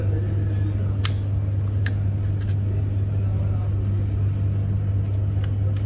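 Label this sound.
fuser unit parts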